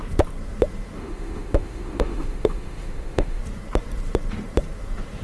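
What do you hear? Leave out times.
Close-miked wet mouth sounds.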